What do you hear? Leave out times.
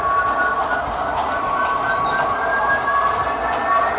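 Model trains running on the layout: a steady rumble with a high whine that slowly rises in pitch.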